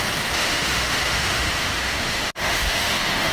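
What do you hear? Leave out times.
Heavy rain falling steadily, an even rushing hiss.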